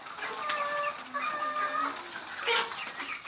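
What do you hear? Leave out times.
A flock of three-month-old silver chicken pullets calling, with many short overlapping calls throughout and a few louder ones scattered in.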